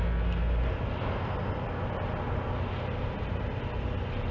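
Diesel locomotive engine working hard while shoving a train backwards up a grade. It throttles down about a second in, leaving a lower, steady rumble.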